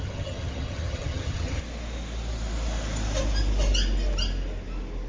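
A motor vehicle passing close by on a street: a low engine and road rumble that swells to a peak about three and a half seconds in and then fades, with a few short sharp sounds near the loudest point.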